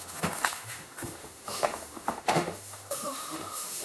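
Cloth dust bag and cardboard box being handled: a string of short rustles and light knocks.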